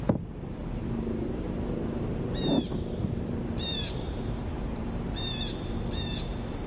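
A bird giving four short, high, slightly falling calls, spaced unevenly over several seconds. A single knock comes just after the start, over a low steady hum.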